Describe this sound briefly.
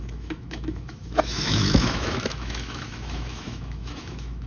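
Packaging being handled at a table: light rustling and small clicks.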